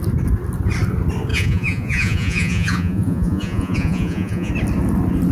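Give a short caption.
Baby hedgehog foraging in long grass right by the microphone.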